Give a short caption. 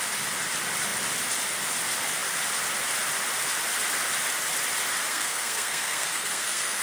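Heavy downpour: torrential rain falling steadily on the street and buildings, a dense, even hiss.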